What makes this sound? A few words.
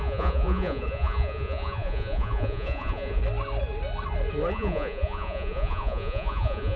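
siren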